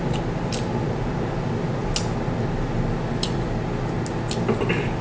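Steady hum of an electric fan running, with a few sharp clicks from eating and picking meat out of crab shell by hand.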